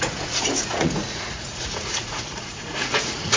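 Sheets of paper notes rustling as they are handled and shuffled at a lectern, a scatter of short, soft rustles and taps.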